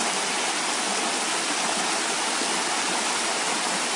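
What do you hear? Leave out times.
Small waterfall spilling over mossy rocks into a creek pool: a steady rush of falling water.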